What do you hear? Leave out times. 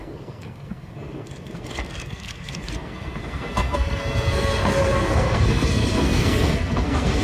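JR West 381 series limited express electric train running through a station at speed without stopping. It grows louder as it approaches with a few knocks from the wheels.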